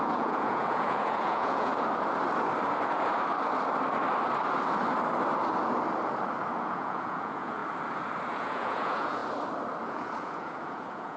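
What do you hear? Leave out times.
A vehicle running.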